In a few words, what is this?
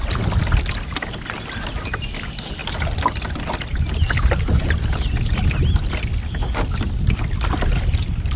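canoe paddling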